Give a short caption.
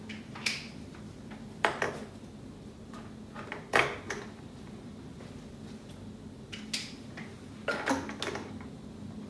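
Scattered light clicks and taps, about eight at irregular moments, over a faint steady hum of room tone: handling and movement noise from a person at a glass lecture board.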